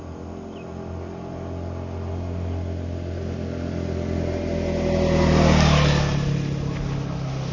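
Yamaha XSR 155's single-cylinder four-stroke engine running steadily. Its sound swells gradually to a peak with added hiss about six seconds in, then eases off a little.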